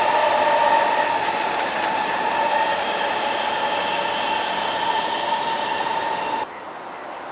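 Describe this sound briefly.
SMRT North South Line electric metro train running past on an elevated track, with a steady high whine and overtones over its running noise.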